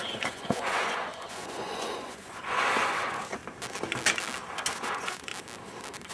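Handling noise from a handheld camera: scattered sharp clicks and rubbing, with two soft rushes of air about a half and two and a half seconds in.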